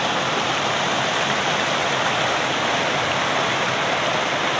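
Waterfall on a river, water pouring in a steady, even rush with no change in level.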